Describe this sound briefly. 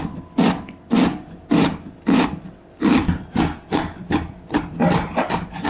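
A red onion's papery skin being peeled, with scattered crackles and a longer tearing rasp.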